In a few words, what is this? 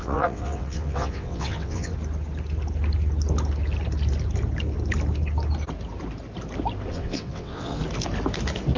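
waterfowl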